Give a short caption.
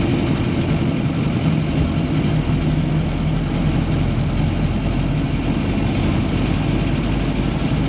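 Car driving, heard from inside the cabin: steady engine and tyre noise, mostly low in pitch.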